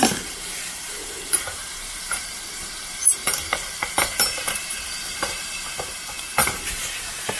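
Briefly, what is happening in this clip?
Meat frying in a steel pan over a small wood-fired camp stove, with scattered knocks and scrapes of a spatula stirring against the pan.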